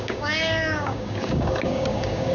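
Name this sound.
cat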